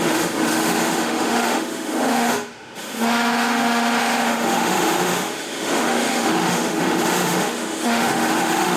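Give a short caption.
Wood lathe's electric motor running with a steady hum while a hand turning chisel cuts the spinning wooden spindle, a dense scraping rasp.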